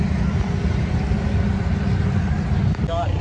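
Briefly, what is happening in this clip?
A steady, loud low rumble throughout, with a fainter hiss above it.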